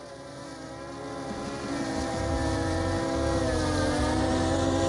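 Electric motors and propellers of an OMP Hobby ZMO Pro VTOL plane in hover (drone) mode as it descends to land. It makes a steady whirring hum whose pitch wavers slightly, growing louder as it comes down.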